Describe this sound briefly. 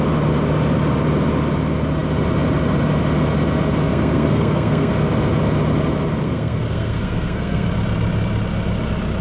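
A TYM T654 compact tractor's diesel engine running, heard up close from the tractor.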